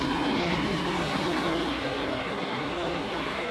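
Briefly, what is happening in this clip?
Portable Lucas circular-blade sawmill driven by a Kohler Command PRO engine.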